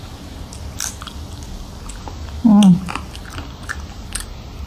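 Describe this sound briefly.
Close-up eating sounds: a person chewing and biting food, with scattered small clicks and crunches.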